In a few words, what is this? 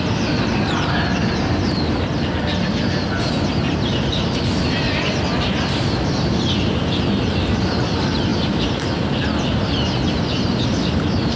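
birds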